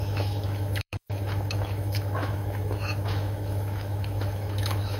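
A person chewing a mouthful of instant noodles with many small wet clicks, over a steady low hum. The sound drops out for an instant twice just after a second in.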